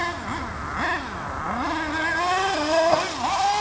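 HPI Savage 4.6 RC truck's small two-stroke nitro engine revving up and down as the truck is driven, its pitch rising and falling again and again.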